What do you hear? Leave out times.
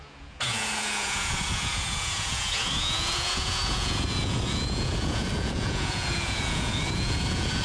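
Corded electric drill with a spade bit boring into the wooden edge of a door for a deadlock's bolt hole.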